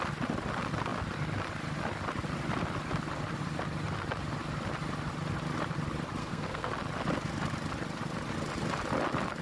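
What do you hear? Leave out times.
Motorcycle riding at a steady speed: its engine is a low steady note beneath a loud, constant rush of wind over the microphone.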